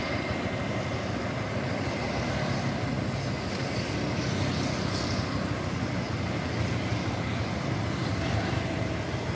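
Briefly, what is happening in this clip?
Road traffic heard from a moving motorbike: a steady rush of engines and road noise, with vehicle horns honking now and then.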